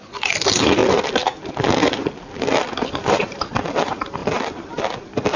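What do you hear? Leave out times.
Crisp fuchka (pani puri) shells, dipped in sour tamarind water, crunching as they are bitten and chewed.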